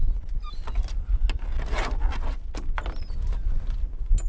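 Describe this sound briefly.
Edible crabs being handled in and around a lobster pot: scattered clicks and knocks of crab shells and claws against the pot's mesh and the boat deck, over a steady, loud low rumble.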